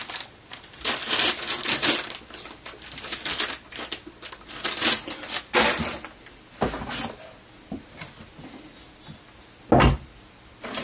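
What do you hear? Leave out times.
Crinkling and rustling of paper packing and plastic bags as hands rummage through a plastic box of old car parts, in irregular spurts.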